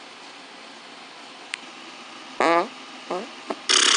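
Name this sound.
voice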